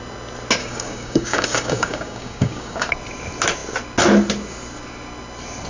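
Rummaging among small items on a workbench: a run of clicks and knocks over a few seconds, the loudest knock about four seconds in.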